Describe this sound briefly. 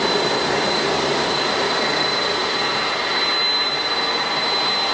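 Jet airliner's engines running steadily: an even rush with a high, steady whine over it.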